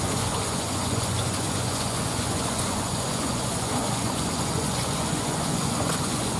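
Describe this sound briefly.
Steady noise of a flowing river.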